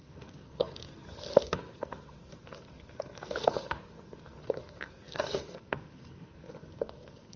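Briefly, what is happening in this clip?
A soft squishy toy shaped like a chocolate pastry, squeezed and kneaded in the hands.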